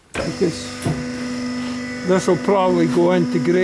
Jamieson & Smith, Shetland Islands, UK - Oliver Henry talking about the way wool should be presented to the wool grader, and wool being baled by the enormous baling machine
This is Oliver Henry (a wool sorter for 46 years) showing me some of the wool that has been sent in for sorting and grading. We are in the wool shed at Jamieson & Smith, surrounded by huge bags filled with fleeces fresh from the crofts; bales of sorted wool, ready to be taken for scouring and spinning; and the 1970s baling, which compresses roughly 300kg of wool into each big bale. Oliver is talking about how the wool should be presented when it is given in to the wool brokers for grading and sorting, and we are looking at some fleeces which have been sent in all in a jumble. Shetland sheep have quite varied fleeces, and you might have very fine wool in one part of the fleece but rougher wool in another; the rougher stuff gets graded in a certain way and mixed with other wool of a similar grade, to make carpets and suchlike. The softer stuff gets graded differently, and mixed with other wool of a similar high quality.
6 August 2013